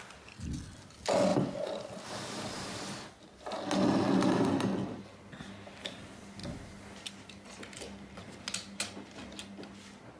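Small die-cast toy cars handled on a wooden tabletop: a knock about a second in, two stretches of rolling rumble, the second louder, then scattered light clicks as cars are set down.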